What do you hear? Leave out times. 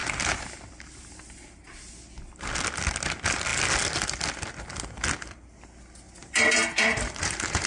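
Plastic bag of frozen waffle fries crinkling as it is torn open and handled, in bouts with quieter gaps.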